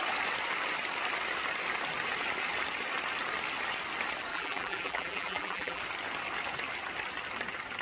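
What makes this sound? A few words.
crowd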